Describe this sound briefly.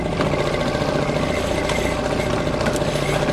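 Suzuki 2.5 hp single-cylinder four-stroke outboard motor running steadily on a kayak.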